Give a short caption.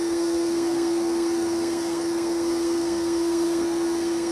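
Sandblasting cabinet at work: a steady single-pitched hum over a soft hiss of air and abrasive from the blast gun.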